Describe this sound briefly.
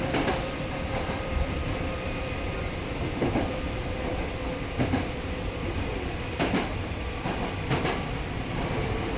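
Nose Electric Railway 1700-series electric train running along the line, heard from the front of the car.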